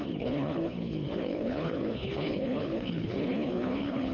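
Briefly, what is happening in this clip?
Yamaha YZ250F motocross bike's single-cylinder four-stroke engine at racing speed, heard from on the bike. Its pitch climbs and drops again and again as the throttle is opened and closed and the gears are shifted.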